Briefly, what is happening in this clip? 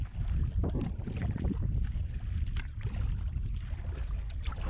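Water splashing and lapping around a canoe in irregular strokes, under a heavy rumble of wind on the microphone.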